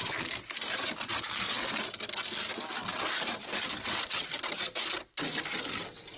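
Steel shovel blade scraping and smearing wet clay across a matte vinyl-wrapped truck door: a continuous gritty scraping made of many short strokes, with a brief break about four and a half seconds in.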